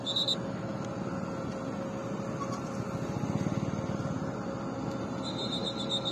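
Vehicle engine idling steadily, with a brief high-pitched tone about half a second in and a rapid high-pitched pulsing over the last two seconds.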